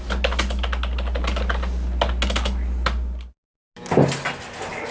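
Typing on a computer keyboard: a quick, irregular run of key clicks over a low steady hum. It cuts off abruptly about three and a half seconds in, and after a moment of silence comes a brief, louder sound.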